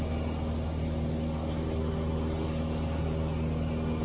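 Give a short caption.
Piper PA-22 Tri-Pacer's piston engine and propeller droning steadily in flight.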